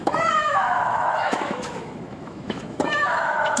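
A tennis rally: sharp racket strikes on the ball, about four in all. Two of them are followed by a player's loud, drawn-out shriek as she hits, one just after the start and one in the last second.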